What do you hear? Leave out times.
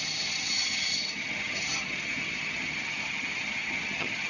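Circular table saw ripping thin hardwood strips.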